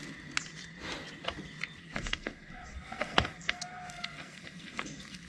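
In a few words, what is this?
chain work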